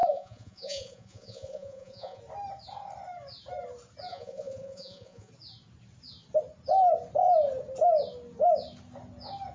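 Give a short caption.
Spotted dove cooing.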